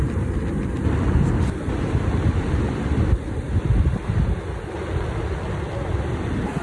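Sea surf breaking and washing up a sandy beach, with wind rumbling on the microphone.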